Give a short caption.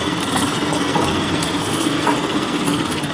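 Engine-like mechanical clattering with regular ticks and a steady buzz.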